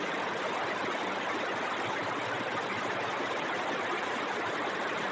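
Steady, even background hiss of room noise, with no distinct strokes or knocks.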